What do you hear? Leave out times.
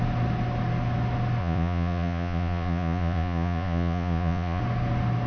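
Steady low electric hum with a constant high-pitched whine above it: an electric motor running.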